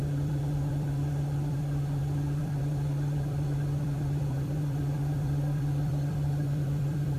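Cooling fan outside the car running hard during high-power supercharging at about 111 kW, heard from inside the Tesla Model S cabin as a steady, even hum with a deep drone.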